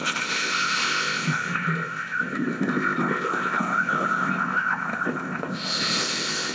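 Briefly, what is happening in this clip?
Scuba divers breathing on regulators, heard underwater.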